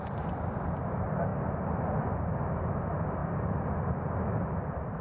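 Long iron-ore freight train passing, a steady low rumble that swells in at the start and begins to ease off near the end.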